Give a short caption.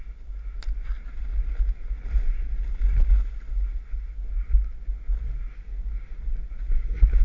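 Snowboard riding through powder snow: the board hisses steadily over the snow while wind rumbles on the action-camera microphone.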